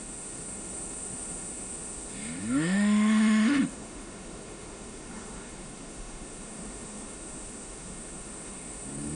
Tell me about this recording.
a soundscape near the Siaudiniai mound